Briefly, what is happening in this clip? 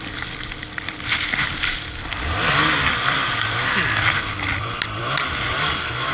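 Ski-Doo 800 E-TEC XRS snowmobile's two-stroke twin engine running and revving up and down while riding through deep snow, with a few sharp knocks along the way.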